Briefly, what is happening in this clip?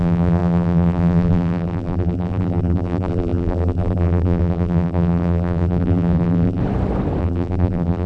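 Rushing wind and water at sea, heard from a boat running at speed.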